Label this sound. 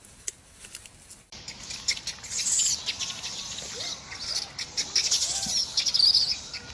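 handling noise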